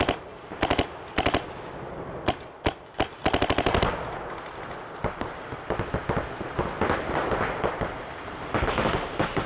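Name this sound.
paintball marker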